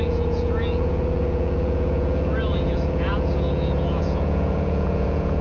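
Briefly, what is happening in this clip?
A custom 1976 Ford Bronco's 351 Windsor V8 running as it drives along the road, heard from inside the cab.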